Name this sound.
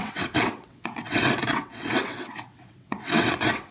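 wood chisel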